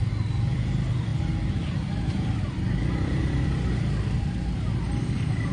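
TVS Raider 125's single-cylinder engine running at low speed in slow, congested street traffic, with a steady low rumble from the surrounding vehicles. A faint warbling tone repeats over and over in the background.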